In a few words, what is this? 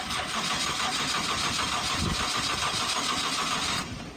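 car engine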